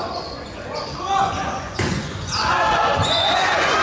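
Volleyball struck several times in a rally, sharp slaps about a second apart echoing around a gym. Shouting from players and spectators swells over the last second or so.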